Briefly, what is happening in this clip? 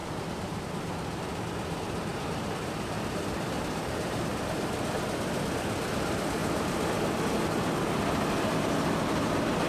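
John Deere 9770 STS combine harvester running while harvesting wheat as it passes close by: a steady engine hum under a dense rush of machine noise, growing louder over most of the stretch.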